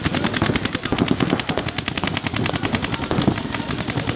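Paintball markers firing in rapid, even streams of shots, about ten a second.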